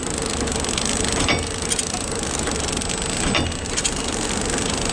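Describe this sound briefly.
Ice lolly packing machine running, wrapping lollies in film.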